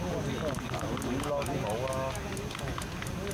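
Indistinct background voices talking, with a few light clicks and taps scattered through it.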